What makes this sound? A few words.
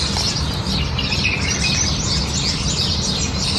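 birds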